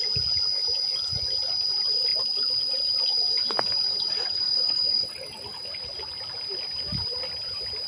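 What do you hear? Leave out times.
Water trickling and splashing down the bowls of a tiered stone garden fountain, over a steady high-pitched drone.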